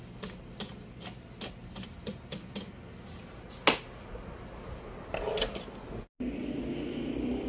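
Hand screwdriver and small screws clicking against the metal and plastic of an LED TV's T-con board cover as the cover screws are taken out: a run of small sharp clicks, about two or three a second, with one louder clack near four seconds in. After an abrupt break about six seconds in, a steady low hum takes over.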